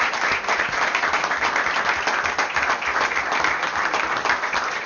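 A roomful of people applauding: many hands clapping together, steady throughout.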